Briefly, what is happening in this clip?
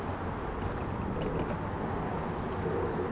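Scattered small clicks and taps as a 7 mm socket driver turns the worm-drive hose clamp on the intake's rubber coupler, over a steady outdoor background noise.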